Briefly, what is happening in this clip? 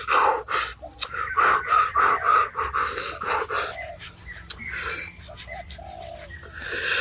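Doves cooing over and over in short low notes, with other birds chirping, and a few sharp knocks.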